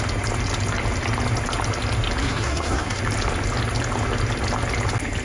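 Coconut-milk mutton stew simmering in a pan on the stove: faint, scattered bubbling pops over a steady low hum.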